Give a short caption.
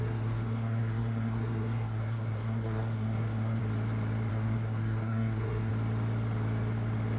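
John Deere 3140's six-cylinder diesel engine running steadily as the tractor drives along the road towing a trailer.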